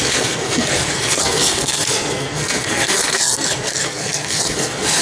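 Clear plastic wrap crinkling and crackling as it is pulled and peeled off a steel threaded rod, in irregular rustles that come louder about one and a half seconds in and again near the end.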